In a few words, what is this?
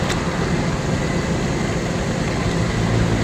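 vehicle engine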